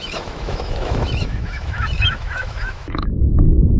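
Birds calling in short repeated notes, several to the second, over a low wind rumble. About three seconds in the sound cuts abruptly to a muffled underwater rumble.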